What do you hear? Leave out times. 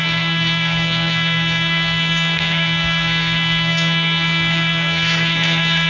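Steady electrical hum with a buzzy edge on a broadcast audio feed, unchanging in pitch.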